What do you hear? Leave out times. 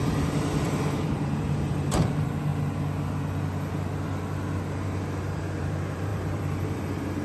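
Komatsu PC360-10 excavator's six-cylinder diesel engine idling steadily, its hum swelling and fading, with a few sharp clicks.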